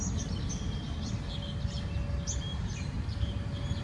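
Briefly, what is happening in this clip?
Outdoor ambience: a steady low rumble with birds chirping over it in short calls.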